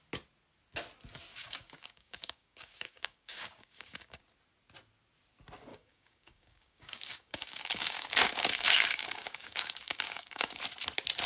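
Foil wrapper of a Panini Playoff football card pack crinkling and tearing open. Scattered light rustles and crackles come first, then a long, loud spell of crinkling from about seven and a half seconds in to nearly twelve.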